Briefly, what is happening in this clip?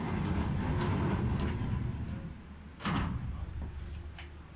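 Power drill motor running in bursts as it turns the threaded spindle of a scissor lift, cut together with other workshop machine sounds.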